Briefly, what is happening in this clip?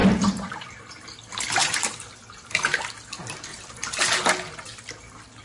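Live opaleye flapping in a stainless steel sink of shallow water, splashing.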